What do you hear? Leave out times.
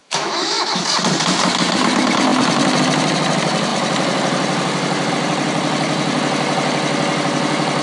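Volvo Penta MD2010 two-cylinder marine diesel running steadily.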